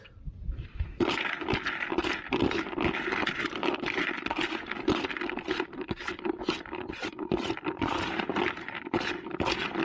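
Perforated metal skimmer spoon stirring sweet corn and dumbbell baits soaked in liquid in a plastic bucket: a continuous wet scraping and clicking of the kernels and pellets against the bucket, starting about one and a half seconds in.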